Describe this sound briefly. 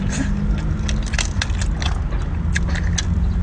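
Cooked crab shell being cracked and pulled apart by hand.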